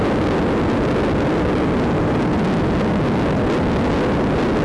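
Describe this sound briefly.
Honda CBR sport motorcycle riding at a steady cruise: wind rush on the camera microphone over the engine, whose faint tone drifts slightly up and down with the throttle.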